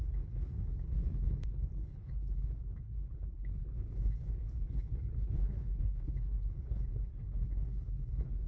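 Car driving on an unpaved gravel road, heard from inside the cabin: a steady low rumble of tyres and engine, with scattered faint clicks.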